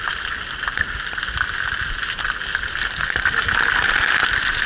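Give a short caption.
Running and splashing water at a splash playground, heard muffled and steady, with a few sharp knocks.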